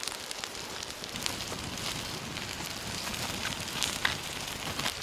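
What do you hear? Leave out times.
Chicken pieces and eggs sizzling and crackling as they fry on a hot stone slab: a steady hiss with many sharp pops.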